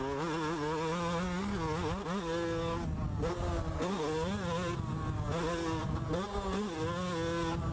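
Yamaha YZ125 two-stroke dirt bike engine at full race pace, its pitch climbing and dropping over and over as the throttle is worked and the gears change.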